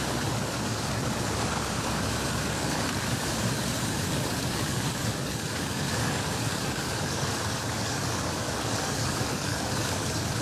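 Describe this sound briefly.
Grimme Maxtron 620 sugar beet harvester at work: a steady, loud mechanical rush of its engine and its topping and lifting gear tearing through the beet crop.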